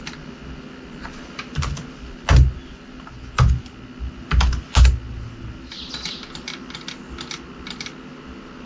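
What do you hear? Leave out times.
Laptop keys and mouse buttons clicking in scattered, unhurried strokes while a part is drawn in CAD software.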